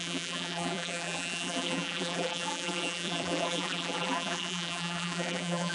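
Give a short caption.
Electric R/C monster trucks racing: a high motor and gear whine that rises and falls, with several clunks as the trucks hit the launch ramps and land.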